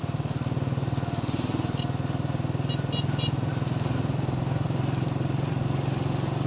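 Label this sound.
motorcycle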